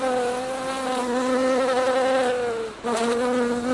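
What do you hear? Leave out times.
Buzzing of a bee.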